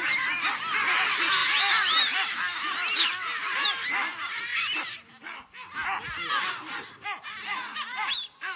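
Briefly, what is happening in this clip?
Baboon troop screaming and calling.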